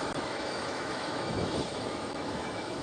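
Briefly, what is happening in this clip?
The jet engines of a Russian Antonov An-124 transport running at idle on the ground: a steady rumble with an even, high turbine whine.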